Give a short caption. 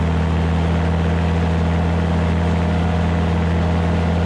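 Engine of a two-axle slope mower running steadily under load while its front-mounted rotary mower cuts standing grass.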